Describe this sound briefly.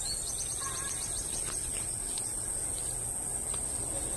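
Steady high-pitched drone of an insect chorus, with scattered bird chirps and calls over it.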